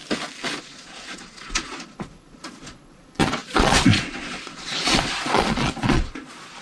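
Artificial grass mat being peeled back off the plastic grid tray of a wooden-framed dog toilet: rustling and scraping with light knocks, starting about three seconds in. Before that there are only a few faint clicks.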